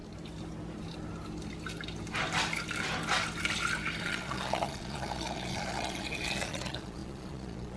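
Custard mixture of milk and custard powder being poured from a glass bowl into a saucepan. The pour is loudest for a few seconds from about two seconds in, then fades to a faint trickle.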